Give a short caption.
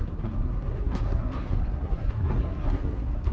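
Steady low rumble of a converted bus's engine and tyres heard inside the cab while driving, with a few light rattles or knocks.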